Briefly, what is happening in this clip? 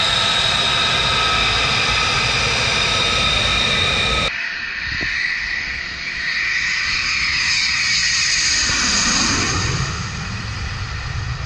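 The F135 turbofan of an F-35 Lightning II running with a steady high whine.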